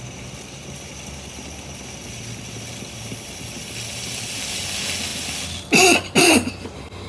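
A long steady draw of air through a glass dab rig's water chamber, a faint hiss. It breaks off about five and a half seconds in into two hard coughs, with more coughing near the end, as the dab hits.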